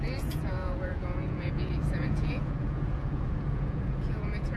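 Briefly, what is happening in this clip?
Nissan March hatchback driving along a paved road, heard from inside the cabin: a steady low drone of engine and tyres.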